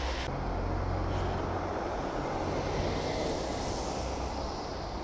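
Street traffic on a wet road: a vehicle passes with a hiss of tyres that swells in the middle and fades, over a steady low engine rumble.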